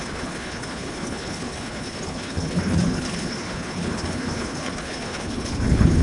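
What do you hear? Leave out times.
Thunderstorm: steady heavy rain.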